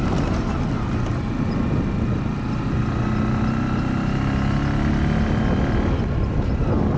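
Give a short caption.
The running engine of the vehicle carrying the camera, with road and wind noise. The engine pitch rises and falls as the speed changes, and there are short whooshes a few times.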